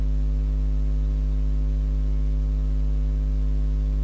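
Steady electrical mains hum: a low, unchanging drone with a stack of higher overtones, the hum of the recording's microphone chain.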